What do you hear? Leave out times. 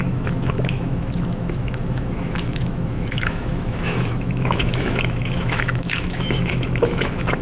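Close-miked mouth sounds of someone eating fettuccine alfredo: wet chewing and lip-smacking, with many irregular sharp clicks, over a steady low hum.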